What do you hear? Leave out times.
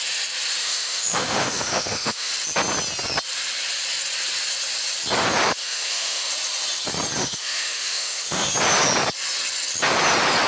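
Angle grinder running at speed and cutting into plywood, the whine broken by about a dozen louder bursts as the disc bites into the wood.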